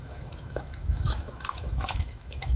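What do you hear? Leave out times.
Bernese mountain dog chewing a beef stick treat.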